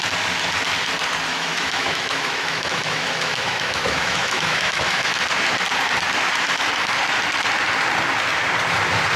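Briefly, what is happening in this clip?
H0-scale ROCO model intermodal freight train, pocket wagons carrying semi-trailers, rolling along the layout's track. It makes a steady rattling hiss dotted with many small clicks.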